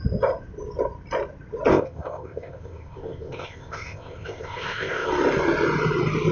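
A few sharp knocks and clatters, then a small motorcycle engine idling with a steady low hum that, along with a rushing hiss, grows louder over the last few seconds.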